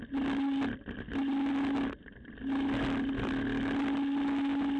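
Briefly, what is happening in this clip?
Rumble, rattle and wind noise picked up by a camera mounted on a mountain bike riding a gravel road.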